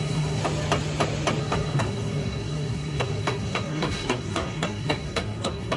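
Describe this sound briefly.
Chipping hammer striking a slag-covered weld bead to knock the slag off.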